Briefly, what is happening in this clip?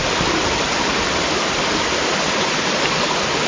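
Mountain stream water rushing steadily over rocks.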